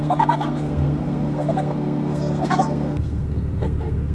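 Steady low hum of a moving passenger train, heard from inside the carriage; the hum changes about three seconds in.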